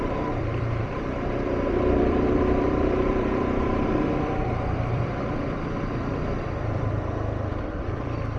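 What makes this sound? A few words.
motorcycle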